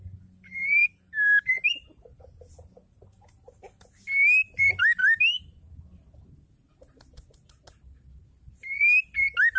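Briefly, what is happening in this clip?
White-rumped shama (murai batu) singing.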